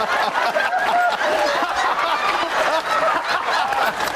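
Studio audience laughing and chuckling, many voices overlapping without a break.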